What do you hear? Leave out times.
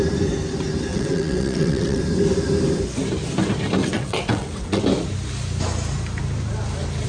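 Food frying in a hot wok over a gas burner.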